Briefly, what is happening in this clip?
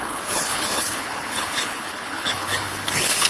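HSP Brontosaurus Pro electric RC monster truck driving about on rough asphalt: its motor and gears whine, rising and falling in pitch with the throttle, with bursts of tyre and grit noise.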